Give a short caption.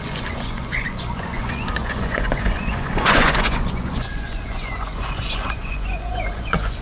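Scattered short bird chirps.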